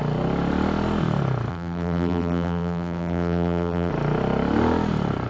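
Light dirt bike's engine revving up and down while being ridden, its pitch rising and falling several times and highest about five seconds in.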